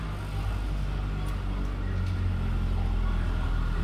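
Motor vehicle engine running steadily, a constant low rumble.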